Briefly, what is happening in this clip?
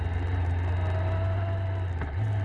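Kawasaki ZRX1200S inline-four engine heard from on board while riding, running steadily with the revs shifting at gear changes.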